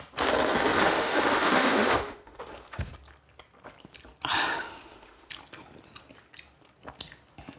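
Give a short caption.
Close-miked eating of kalguksu noodle soup and spicy kimchi: steady chewing and crunching with many small wet clicks. Several long, loud slurps break in.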